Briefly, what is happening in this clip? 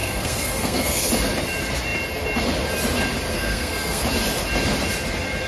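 Autorack freight cars rolling past: a steady rumble of steel wheels on rail, with the clickety-clack of wheels knocking over rail joints.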